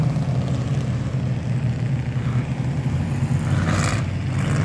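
Engines of several enduro stock cars running together on a dirt oval, a steady low drone, with a brief louder rush about four seconds in as a car passes close.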